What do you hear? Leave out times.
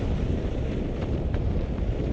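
Wind rushing over a goggle-strap-mounted action camera's microphone while skiing downhill, with skis sliding on packed snow. The rush eases off as the skier slows.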